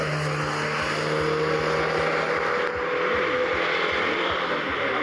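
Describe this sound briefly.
Fiat 125p rally car's four-cylinder engine revving hard as the car accelerates through a bend and away down the stage.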